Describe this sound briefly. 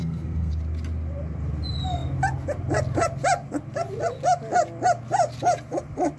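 Doberman puppies, about 24 days old, whimpering and yipping.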